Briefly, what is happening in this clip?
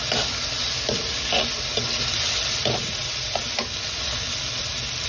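Sliced tomatoes and onions sizzling in oil in a metal wok, stirred with a metal ladle that scrapes and clicks against the pan at irregular intervals, often a few times in quick succession.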